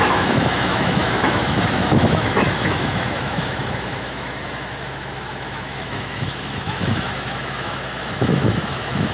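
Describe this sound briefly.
Truck-mounted borewell drilling rig running steadily.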